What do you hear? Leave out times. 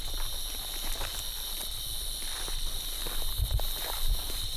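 A steady high-pitched chorus of night insects.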